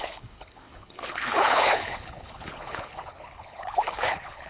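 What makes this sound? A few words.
boat hull water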